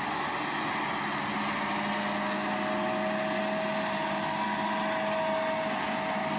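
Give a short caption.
Heavy farm machinery working in the field: a steady diesel engine drone with whining tones from the running machinery.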